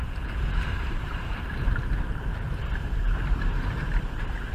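Wind buffeting the microphone of a kayak's bow-mounted camera, with water lapping and trickling against the kayak's hull as it moves over the river.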